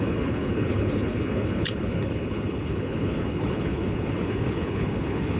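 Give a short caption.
Steady low rumble of wind and surf on an open seaside pier. A few faint clicks from fishing tackle being handled.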